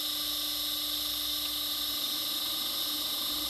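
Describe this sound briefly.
Steady electrical whir of a running ABB ACQ580 variable speed drive and pump set, with a constant high whine over a low hum.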